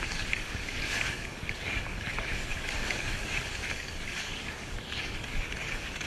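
Skis sliding and scraping over packed, chopped-up piste snow: an uneven hiss that swells in short scrapes several times a second as the edges bite. A low wind rumble on the microphone runs underneath.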